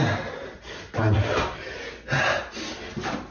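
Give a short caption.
Hard, breathy exhales and gasps from a man working through burpees and squats.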